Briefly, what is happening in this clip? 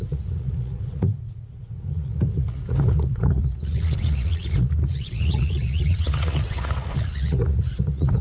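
Kayak under way on the water: a steady low rumble.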